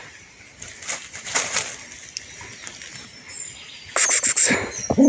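A dog nosing and digging at an armadillo burrow, its head down the hole, stirring dry leaf litter with scattered scratches and a short burst of loud rapid strokes near the end.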